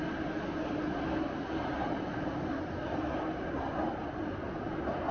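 Moscow Metro train running at speed through a tunnel, heard from inside the carriage: a steady, loud rumble of wheels and motors with a constant low hum.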